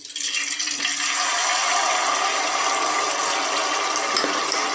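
Malpua batter hitting hot ghee in a kadhai and deep-frying with a steady sizzle that starts as the batter is poured and builds over about half a second. A couple of faint clicks come near the end.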